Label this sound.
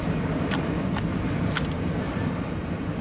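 freight train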